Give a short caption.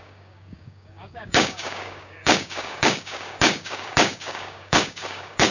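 A string of single gunshots from a shouldered long gun, about a dozen in all. Four spaced shots come first.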